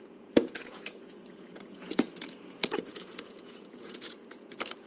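Irregular sharp clicks and knocks of hard plastic as a Makita DHS680 cordless circular saw is handled and its housing worked open, over a faint steady hum.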